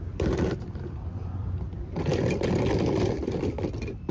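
Die-cast toy car dropped into a plastic tub of water: a short splash about half a second in, then a longer, louder stretch of noise about two seconds in, and a sharp knock near the end.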